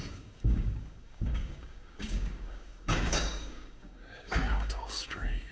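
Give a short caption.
Footsteps on wooden stairs and floors at a walking pace.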